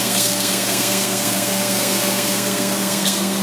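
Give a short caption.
Steady mechanical hum of kitchen equipment, a low drone that does not change. Over it come soft rustling hiss and a few light taps as seasoning is shaken and rubbed onto a raw beef roast.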